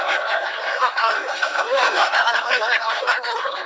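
Laughter from several overlapping voices, dense and continuous, cutting off suddenly near the end.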